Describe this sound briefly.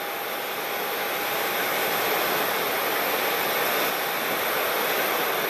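ATR 72-600 turboprop airliner's Pratt & Whitney PW127 engines and propellers running as it lands and rolls out.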